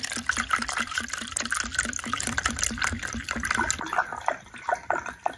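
Clear liquor poured from a bottle into a small drinking glass: a steady trickling, gurgling stream for about four seconds that then turns thin and broken as the pour tapers off.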